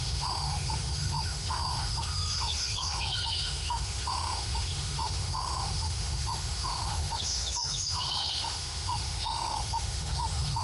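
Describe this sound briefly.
Natural bush ambience of wild animal calls.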